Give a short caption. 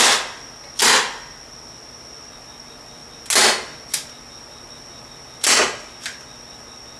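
Wooden rubber band hand gun firing: four sharp snaps as the frame-hook mechanism releases the bands.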